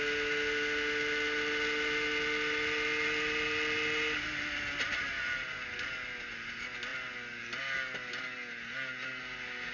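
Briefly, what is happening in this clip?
Kohler-powered Prototype 1 race car engine heard from inside the cockpit with wind noise.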